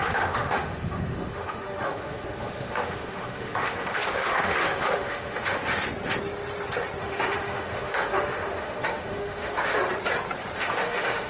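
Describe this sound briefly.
Two hydraulic excavators, a Kobelco and a Hitachi, digging a muddy trench: diesel engines running with a steady hum, and repeated knocks and clanks as the buckets bite, swing and dump wet soil.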